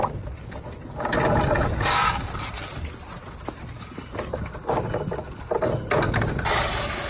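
Nigerian dwarf goats at their feed: scuffling and clattering with a few sharp knocks, and two louder noisy swells in between.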